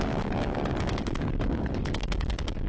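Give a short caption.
Airshow battle display: a loud, continuous rumble of warbird aircraft engines and pyrotechnic blasts, with rapid crackling gunfire from blanks running throughout.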